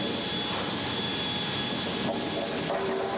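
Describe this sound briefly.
Steady din of sawmill lumber-handling machinery: chain transfer conveyors and roller lines running, with a constant thin high whine over the noise.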